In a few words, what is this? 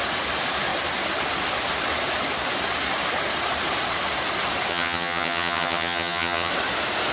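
rushing noise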